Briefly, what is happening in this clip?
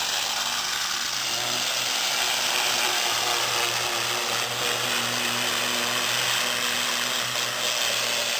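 Pressure washer jet spraying onto a bronze car sculpture: a steady hiss of water on metal over the constant hum of the washer's pump motor. The hiss shifts in tone as the lance sweeps across the body.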